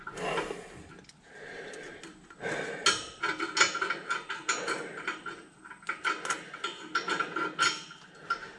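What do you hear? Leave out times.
Small metal clicks and clinks of nuts, washers and tools being worked onto the bolts of a no-till drill's mounting bracket, irregular throughout.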